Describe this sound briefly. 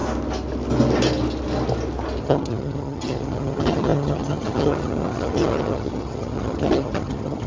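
Large crawler excavator's diesel engine running steadily while its bucket scrapes and breaks into hard Black Jurassic rock.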